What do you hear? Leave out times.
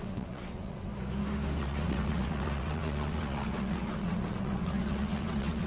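Off-road Jeep's engine running steadily at low speed under load while crawling the trail.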